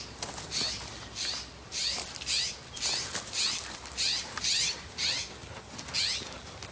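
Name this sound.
animal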